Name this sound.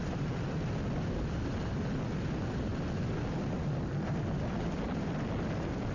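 ATV engine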